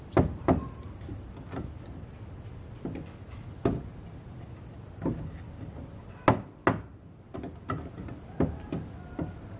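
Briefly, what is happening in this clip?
A hammer nailing wooden boards onto a plank wall.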